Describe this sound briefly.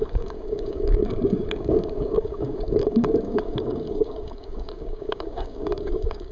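Muffled underwater noise picked up by a submerged camera: a continuous low wash of moving water that swells and eases, dotted with many faint clicks and knocks.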